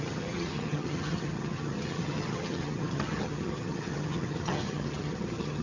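Goat meat in a thick spicy sauce sizzling and bubbling in a wok while a spatula stirs it, with one sharp knock of the spatula against the pan about four and a half seconds in.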